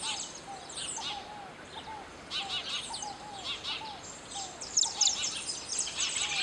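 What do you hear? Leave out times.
Saffron finches chirping, many short high chirps one after another.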